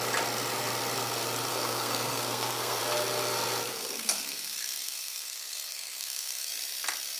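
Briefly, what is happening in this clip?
Benchtop milling machine cutting a 100-thousandths-deep slot in square bar stock with a half-inch end mill: loud, steady cutting noise over the spindle motor's hum.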